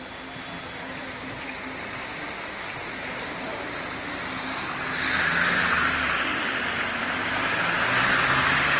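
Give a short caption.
Car engine running low with tyres swishing through floodwater.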